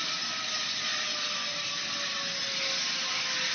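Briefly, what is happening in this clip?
Several sirens wailing at once, each pitch sliding slowly down and sweeping quickly back up, over a steady rushing hiss.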